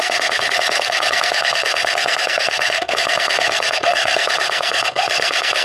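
A&K M249 SAW airsoft electric gun firing one long, continuous full-auto burst: a rapid, even rattle of shots without a break.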